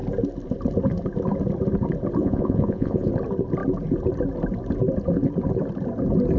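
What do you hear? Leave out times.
Underwater sound picked up by a diving camera: a steady low rush of water full of fine bubbling crackle.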